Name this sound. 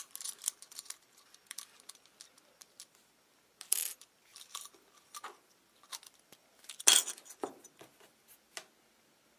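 handling noise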